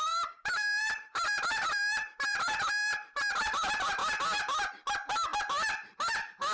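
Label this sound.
goose call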